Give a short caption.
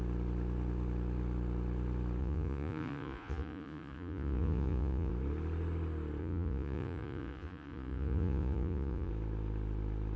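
BMW 135i's twin-turbocharged 3.0-litre straight-six starting from cold, heard at its dual tailpipes.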